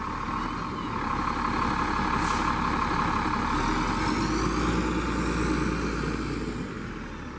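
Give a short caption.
Diesel transit bus engine running as the bus comes up close.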